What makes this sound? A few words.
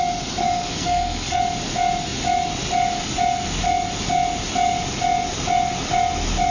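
level crossing bell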